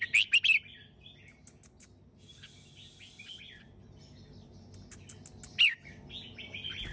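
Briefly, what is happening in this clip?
Red-whiskered bulbul singing.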